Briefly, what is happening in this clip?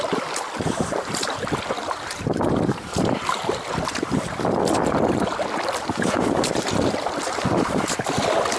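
Oars rowing an inflatable boat: the blades dip and pull through the water, with a splashing swell at each stroke and scattered drips, over wind on the microphone.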